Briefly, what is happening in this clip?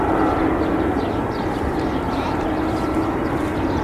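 Airbus A330-200's General Electric CF6-80E1 turbofan engines running at low taxi thrust: a steady jet hum with a held low tone.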